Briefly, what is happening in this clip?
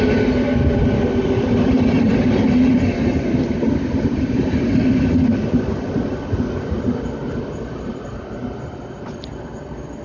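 ČD class 471 CityElefant double-deck electric multiple unit passing close along the platform, its motor whine sliding down in pitch as it goes by over the rolling wheel noise.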